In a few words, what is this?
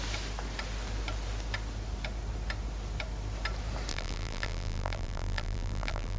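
clock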